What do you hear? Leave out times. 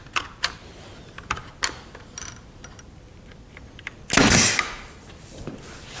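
Workbench handling while one-handed bar clamps are set on a small wooden rocker.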